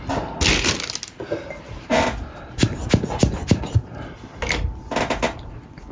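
White hard pastel stick scratching across sanded pastel paper in short, irregular strokes, with a few sharp clicks and taps in between.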